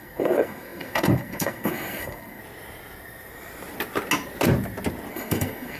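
Drawers of a Mac Tools Tech 1000 tool box sliding and knocking, with tools and cans in them clattering. There are several short slides and clunks in two clusters, about a second in and again about four to five seconds in.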